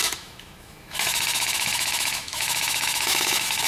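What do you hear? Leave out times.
Airsoft rifles firing. A few scattered single shots come first.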